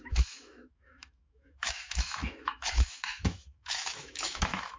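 Metal slide of a Walther P99 9 mm blank pistol racked by hand, a couple of sharp clicks near the start. The new, dry pistol is not yet feeding the round smoothly. Then several short bursts of plastic wrapping rustling as the gun is handled and set down.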